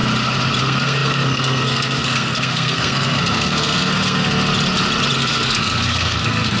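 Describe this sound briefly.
Polaris RZR side-by-side's engine running under way on a rough dirt track.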